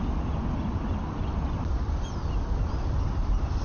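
Lakeside outdoor ambience: a steady low rumble with a few faint bird chirps.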